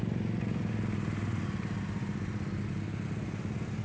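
Vehicle engines idling in stalled traffic close by, a steady low hum.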